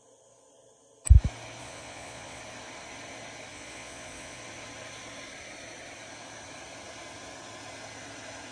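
Handheld hair dryer switched on about one and a half seconds in, with two loud thumps as it starts, then running steadily: an even blowing hiss over a low hum.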